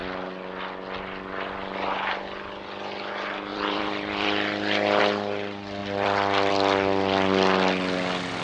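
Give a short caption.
Propeller biplane engine flying past.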